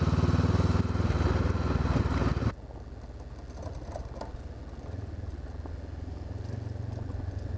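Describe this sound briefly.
Engine of a 2013 Honda CB500X, a parallel twin with a Staintune exhaust, running under way on the move.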